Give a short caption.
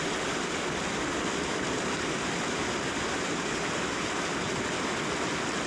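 Water rushing through a gap in a beaver dam, a small whitewater cascade spilling into a shallow stream.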